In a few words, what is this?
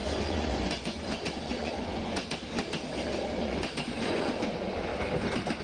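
train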